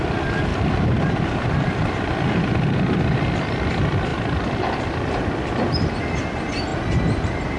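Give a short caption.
Low, gusty rumble of wind on the microphone mixed with the distant engine noise of an ATR 72 turboprop airliner on approach and landing.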